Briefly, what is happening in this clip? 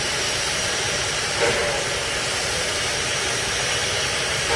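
Robert Dollar Co. No. 3 steam locomotive standing with steam up.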